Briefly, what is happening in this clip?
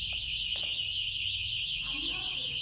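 Benling Aura electric scooter's anti-theft alarm sounding.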